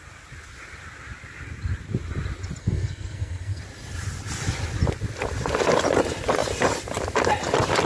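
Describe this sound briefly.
Low wind rumble on the microphone.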